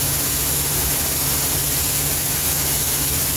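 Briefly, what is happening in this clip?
A 10-ton recirculating paddy dryer running, its hot-air blower fans and LPG gas burners making a steady rushing hiss over a low hum.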